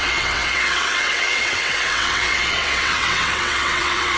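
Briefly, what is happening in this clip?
Small handheld hair dryer running steadily with a thin high whine, blowing air onto a poodle's freshly bathed coat to dry it.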